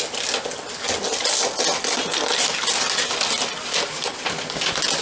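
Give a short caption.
Wrapping paper on a present being picked at and torn open: an irregular run of crackles, rips and rustles.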